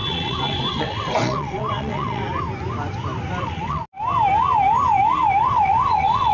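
Emergency vehicle siren wailing in a fast up-and-down warble, about two and a half cycles a second, over road traffic noise. It drops out briefly just before four seconds in, comes back louder, and stops abruptly about six seconds in.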